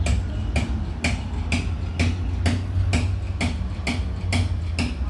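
Regular ticking, about two sharp clicks a second, over a steady low rumble.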